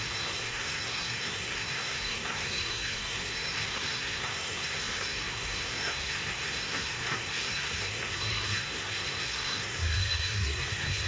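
Electric hand mixer (Kenwood) running steadily, its beaters whipping non-dairy whipping cream in a bowl; a continuous motor hum with a thin high whine.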